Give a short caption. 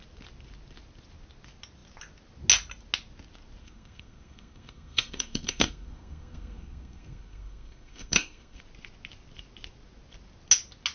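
Irregular sharp clicks and taps of plastic makeup packaging being handled over a countertop: a concealer tube's wand applicator pulled out and pushed back, caps and containers set down, sometimes several quick clicks together.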